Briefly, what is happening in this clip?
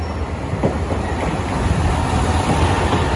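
Diesel railcar engines running: first a steady low hum from a KiHa 40-series diesel railcar.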